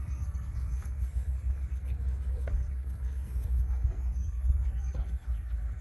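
Calf grazing close by, cropping and chewing dry grass with scattered soft snaps, over a steady low wind rumble. A small bird gives a few quick rising chirps twice.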